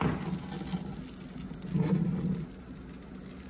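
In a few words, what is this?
frying food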